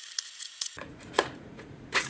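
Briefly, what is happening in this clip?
A metal scraper blade prying and scraping at a plastic 3D-printed mould to free a forged carbon fibre part: a quick run of small clicks, taps and scrapes.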